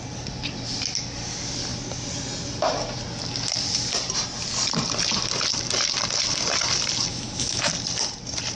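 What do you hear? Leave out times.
Hands kneading and squeezing sticky slime in a glass bowl.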